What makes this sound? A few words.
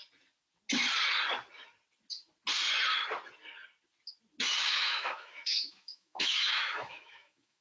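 breathing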